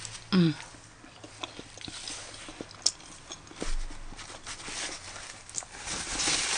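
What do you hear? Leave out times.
A person biting and chewing a chicken quesadilla, with mouth clicks throughout.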